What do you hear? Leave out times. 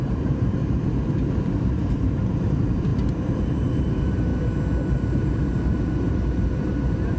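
Steady cabin noise inside a Boeing 737-800 on its approach: the rush of its CFM56-7B jet engines and the airflow, with a few faint steady whining tones over it.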